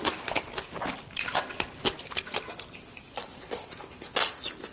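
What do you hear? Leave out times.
Close-miked chewing: a run of irregular wet mouth clicks and smacks from someone eating.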